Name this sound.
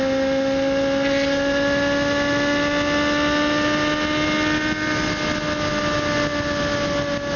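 motorcycle engine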